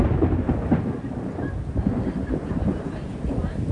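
Heavy tropical rain pouring down onto a swimming pool and lawn: a loud, dense, steady rush with a deep rumble underneath.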